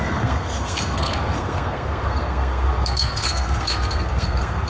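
Light metallic clinks and jingles of a connecting-rod big-end cap and its bolts from a Land Rover 204DTD Ingenium diesel being pulled free and handled, with a cluster of sharp clicks about three seconds in. This is the cap coming off the big-end bearing that had been knocking.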